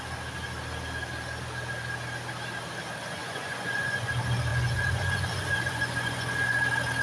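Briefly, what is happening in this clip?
Batara Kresna railbus moving slowly out along the platform.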